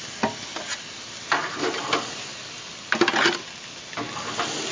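Porterhouse steaks sizzling on a hot gas grill, a steady hiss, with a few short scrapes and clinks of metal on the grate as the steaks are pulled off.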